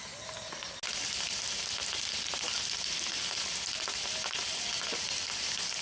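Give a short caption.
Battered fritters frying in hot oil in a miniature steel kadai.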